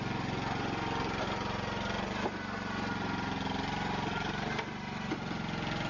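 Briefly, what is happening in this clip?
Small engine of a tracked motor carrier (power barrow) running steadily and loudly as it drives a heavy load along.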